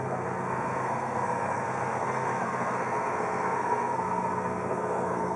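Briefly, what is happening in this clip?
A vehicle engine idling in a steady hum.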